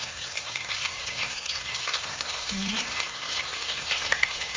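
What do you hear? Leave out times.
Chicken cutlets frying in oil in a nonstick pan: a steady sizzle thick with small crackling pops as the cutlets are turned over.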